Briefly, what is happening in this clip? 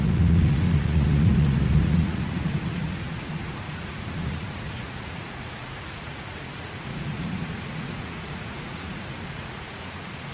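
Steady heavy rain pattering on a waterlogged yard and leaves.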